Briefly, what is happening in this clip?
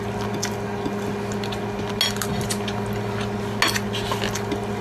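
Spoons and forks clinking and scraping on plates during a meal: scattered light clicks.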